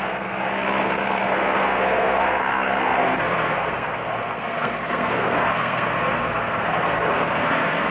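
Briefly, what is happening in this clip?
Single-engine propeller light airplane droning steadily in flight.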